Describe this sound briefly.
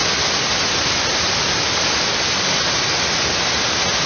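Waterfall running at high flow after heavy rain, its water cascading down steep rock slabs: a steady, unbroken hissing rush.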